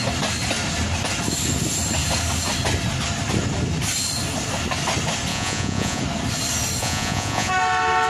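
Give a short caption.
Passenger train coach running along the track, heard from an open window: a steady rumble with wheel-on-rail noise.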